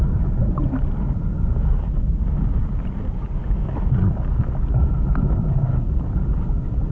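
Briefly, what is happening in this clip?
Steady low underwater rumble picked up by a camera held in the sea, with scattered clicks and scrapes as an octopus's suckered arms grip and rub against the camera.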